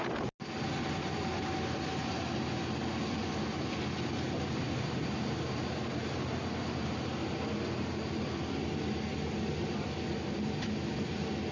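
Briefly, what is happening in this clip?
Passenger train running along the track, heard from the doorway of a coach: a steady rumble of wheels on rail with a faint steady whine.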